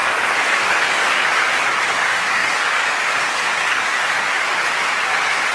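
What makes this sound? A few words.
audience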